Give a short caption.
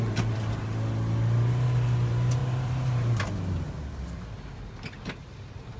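1992 Mazda Bongo Brawny micro truck's engine, heard from inside the cab as it pulls away.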